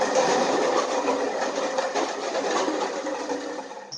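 A tall stack of plastic party cups collapsing onto a hardwood floor: a dense clatter of hollow plastic cups tumbling and bouncing starts suddenly, stays loud for about three seconds, then thins to a few last rolling cups, with a final click near the end.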